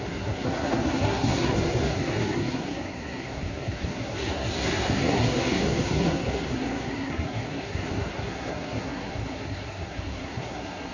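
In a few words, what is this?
waves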